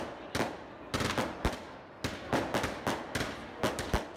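Fireworks and firecrackers going off at a burning Fallas monument: a rapid, irregular string of sharp bangs, about three or four a second.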